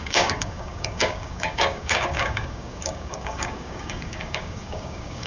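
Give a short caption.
Irregular small metallic clicks and clinks as steel coil return springs are stretched and hooked onto aluminium drum-brake shoes, some clicks sharp and loud.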